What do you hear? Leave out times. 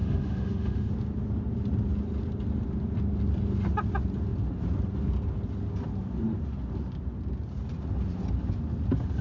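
Ford Ranger Raptor's 2.0-litre EcoBlue twin-turbo four-cylinder diesel working hard as the pickup is driven in slides on snow. The engine note falls and climbs again several times.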